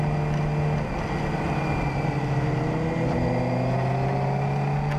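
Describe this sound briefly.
Motorcycle engine running on the move.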